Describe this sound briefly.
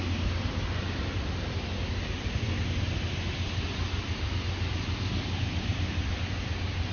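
Steady outdoor background noise: an even hiss with a constant low hum underneath and no distinct events.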